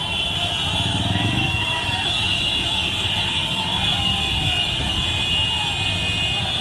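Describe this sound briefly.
Crowded street traffic: motorcycle and car engines running among a dense crowd, with a steady high-pitched din of many horns and scattered voices.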